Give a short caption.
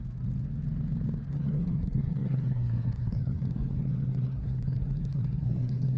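A vehicle engine running steadily at a constant speed: a loud, low, even drone with a rumble beneath it.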